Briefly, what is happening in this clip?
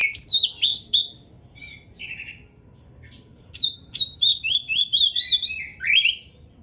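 Oriental magpie-robin singing: loud, varied phrases of whistles and chatter broken by short pauses, with several fast rattling trills.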